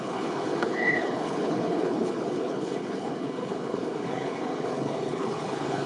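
A steady, engine-like low rumble, with one short high chirp about a second in.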